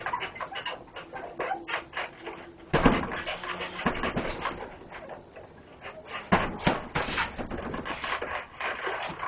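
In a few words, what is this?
punching bag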